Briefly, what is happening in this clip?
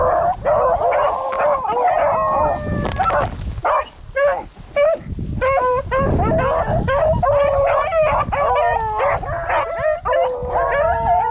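Several hunting hounds baying and howling together on a rabbit's scent trail, the calls overlapping almost without a break.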